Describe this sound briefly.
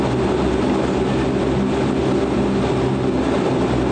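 Bombardier DHC-8 Q400's two Pratt & Whitney Canada PW150A turboprop engines heard inside the cabin while taxiing: a steady drone with several held low propeller tones.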